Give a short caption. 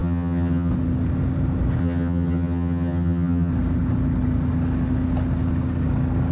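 Snowmobile engine running under way.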